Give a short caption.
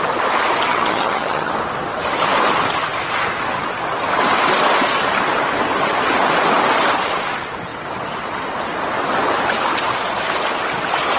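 Surf washing onto a sandy beach.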